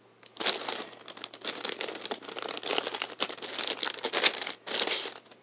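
Clear plastic zip-top bag crinkling and rustling as it is handled, in uneven crackles with a last short burst near the end.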